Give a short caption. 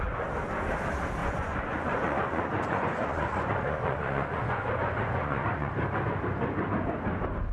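Narrow-gauge K36 2-8-2 Mikado steam locomotive working hard up a steep 4% grade, heard from a distance: its exhaust blurs into a steady rushing noise without distinct beats.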